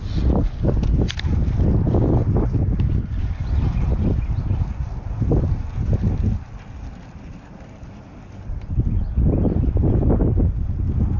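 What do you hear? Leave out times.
Wind buffeting the camera microphone: irregular low rumbling in two long stretches.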